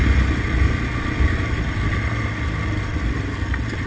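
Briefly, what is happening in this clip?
Small single-cylinder four-stroke dual-sport motorcycle engine running steadily on a dirt road, heard from the camera's own bike.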